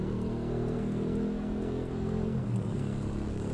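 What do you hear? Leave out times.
Motorcycle with an aftermarket racing exhaust running at road speed.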